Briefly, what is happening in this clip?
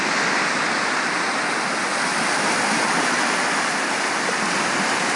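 Waves washing steadily on a shore.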